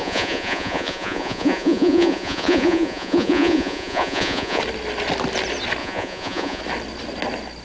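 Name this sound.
owl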